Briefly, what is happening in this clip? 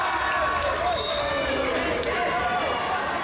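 Indoor volleyball play: the ball is struck and hits the court with several sharp smacks, amid continuous shouting and voices from players and crowd, with short high squeaks.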